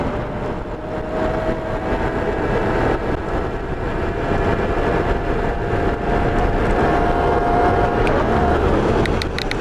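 Bafang BBS02 mid-drive e-bike motor whining under full assist, its pitch rising slowly as the bike gains speed, over a steady rush of wind and tyre noise. The whine drops out near the end, followed by a quick run of clicks.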